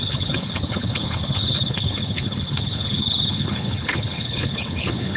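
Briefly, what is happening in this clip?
Night chorus of crickets and other insects chirping.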